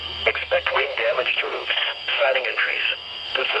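Only speech: a weather radio's automated voice reading out a severe thunderstorm warning through the radio's small speaker.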